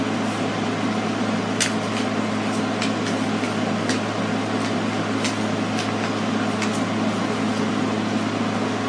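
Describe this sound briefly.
A sheet of paper being folded and creased by hand, giving scattered light crinkles and taps, over a steady low hum.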